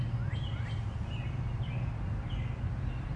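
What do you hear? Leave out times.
Birds calling and chirping.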